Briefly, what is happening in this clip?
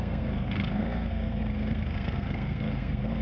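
ATV engine running on a trail ride, its pitch rising and falling with the throttle.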